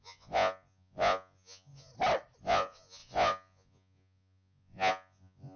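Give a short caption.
Corgi barking, about ten short, loud single barks at uneven intervals.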